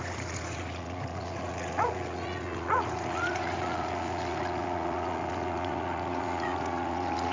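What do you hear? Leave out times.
Aircraft flying overhead.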